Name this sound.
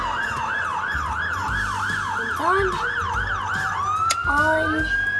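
siren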